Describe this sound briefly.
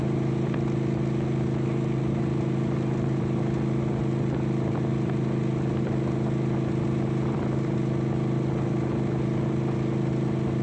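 Vehicle cruising at a steady speed: a constant engine and road drone with a steady low hum that does not change.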